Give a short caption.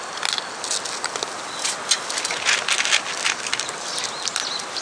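Rustling of dry grass and reeds with scattered sharp clicks and taps as a branch is moved over weathered wooden boards.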